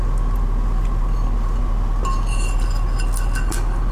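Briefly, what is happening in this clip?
Close-miked eating of raw crab: chewing and biting the crab meat and roe, with crunching and cracking of shell and leg pieces and occasional clinks against the ceramic plate.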